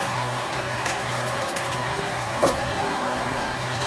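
Screwdriver working a bolt into the steel frame of a Pilates Cadillac trapeze table: faint small ticks and one sharp click about two and a half seconds in, over a steady low hum.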